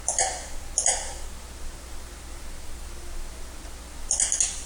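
Computer mouse buttons clicking: a pair of quick clicks twice near the start, then a short run of three or four clicks near the end.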